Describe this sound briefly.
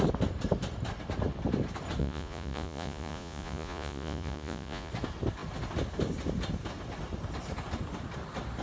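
A Toei 5300-series electric train passing close by, its wheels clicking rhythmically over the rail joints under a low rumble.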